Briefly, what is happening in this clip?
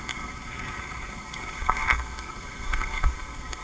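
Steady hiss of snow sliding under the camera wearer's skis or board on a groomed run, with a few sharp knocks.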